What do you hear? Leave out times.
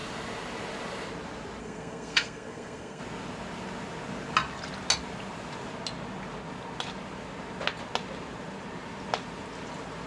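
Liquid poured and sloshing into a pot, with scattered clinks and knocks of metal pots and utensils over a steady kitchen hum.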